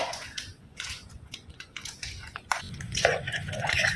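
Gift wrapping paper being picked at, torn and crinkled as a small wrapped box is opened: faint scattered crackles and rips, growing busier near the end.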